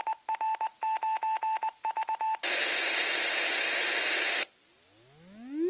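Vintage General Electric mobile communications speaker playing a test signal: a Morse code ID keyed out in a steady beeping tone, then about two seconds of pink noise hiss that cuts off suddenly. Near the end a low tone begins and rises steadily in pitch, the start of a frequency sweep.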